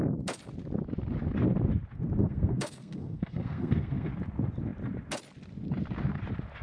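Zastava M59 SKS semi-automatic rifle in 7.62×39mm firing three single shots, each a sharp crack, roughly two and a half seconds apart. A steady low rumble runs between the shots.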